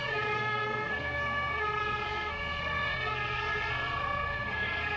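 Fire engine's two-tone siren (German Martinshorn) sounding on an emergency run, its two pitches alternating steadily, over the truck's engine running.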